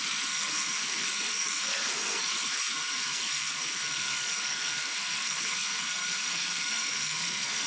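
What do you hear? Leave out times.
Horizontal band sawmill running, its blade cutting through a green ironwood log: a steady high whir and hiss with a few thin steady tones.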